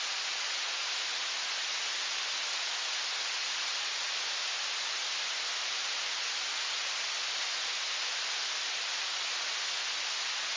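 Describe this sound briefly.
Steady rushing of river rapids, heard as an even, unbroken hiss.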